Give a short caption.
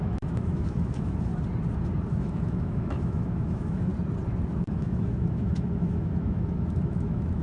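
Steady low rumble of a jet airliner cabin in flight: engine and airflow noise.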